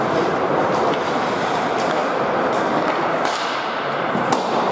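Ice hockey game play in a rink: a steady wash of skating and arena noise, with a few sharp clacks of sticks and puck.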